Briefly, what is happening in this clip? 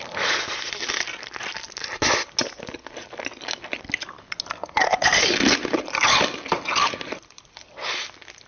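Close-miked eating of a giant burrito.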